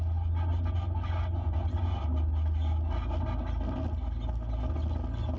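Off-road vehicle's engine running steadily at low speed on a rough dirt road, with frequent small knocks and rattles from the rocky surface.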